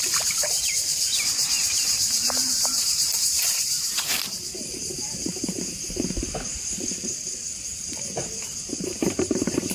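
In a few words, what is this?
insects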